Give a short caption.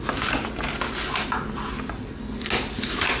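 Light kitchen handling sounds.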